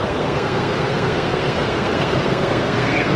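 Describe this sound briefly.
Shallow rocky creek running over stones.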